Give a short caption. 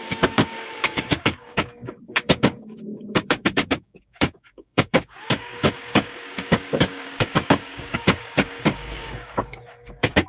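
A chisel being struck repeatedly as it cuts into a hardwood board.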